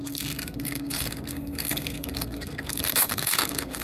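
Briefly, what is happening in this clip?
Crinkling of a clear plastic package and handling and peeling of paper sticky notes, many small scattered rustles and clicks.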